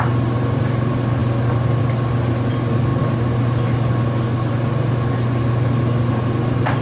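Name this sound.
ventilation hum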